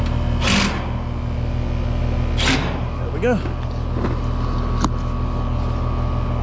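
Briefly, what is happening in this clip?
Bryant outdoor unit running with a steady machine hum, its compressor and fan restarted on a fresh run capacitor.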